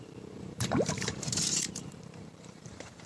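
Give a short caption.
Mostly near silence.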